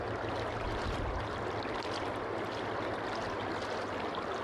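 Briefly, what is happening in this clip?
River water rushing and rippling steadily around a wading angler's legs in a shallow, fast current.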